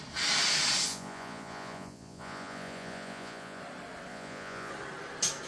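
Two short bursts of hissing pressurized gas, then a steadier, quieter hiss, with one sharp click about five and a half seconds in.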